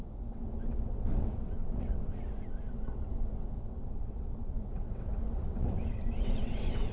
Þingeyri, Iceland, wind
storm through slightly open window
Thingeyri, Iceland